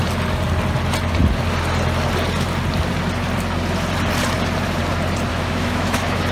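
Antonio Carraro TRX9900 compact tractor's diesel engine running steadily under load as it drags a heavy log through mud, with a brief knock about one and a half seconds in.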